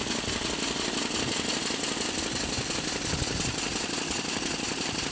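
Small Connors steam beam engine running steadily: a rapid, even mechanical clatter over a hiss of steam.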